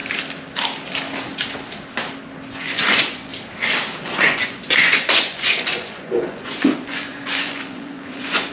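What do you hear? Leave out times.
Irregular rustling, scraping and light knocks as hands work a wiring harness up through plastic parts behind a car's front bumper and into the engine bay.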